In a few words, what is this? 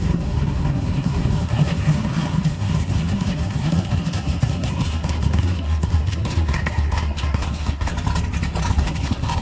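car engine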